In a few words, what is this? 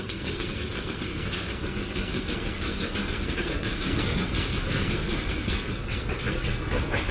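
train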